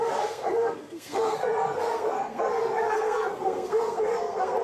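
A large pack of hunting hounds giving voice all at once: a dense chorus of many overlapping, wavering whines and yelps from dogs excited at food set out in front of them. The chorus dips briefly about a second in.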